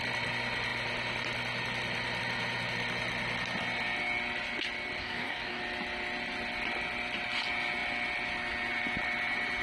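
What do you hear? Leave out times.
Belt-driven car-wash pressure washer pump and its electric motor running steadily: a low hum with a high whine.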